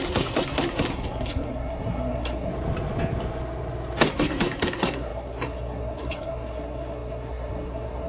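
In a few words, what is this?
grenade launcher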